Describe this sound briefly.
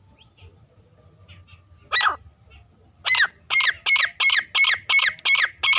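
Female grey francolin calling.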